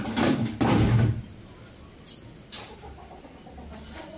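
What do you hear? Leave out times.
Metal kitchenware being handled.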